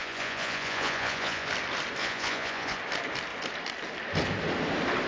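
Ice hockey game sounds in an echoing rink: a steady hiss with many sharp clicks and knocks, several a second, as of sticks, puck and skates on the ice. Lower crowd noise rises about three and a half seconds in.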